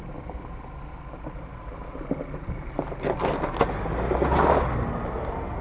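Ford Ranger Raptor pickup driving past over a muddy, stony track: a steady low engine rumble swells as it comes close, with tyres crackling over gravel and mud, loudest about four seconds in, then easing as it moves away.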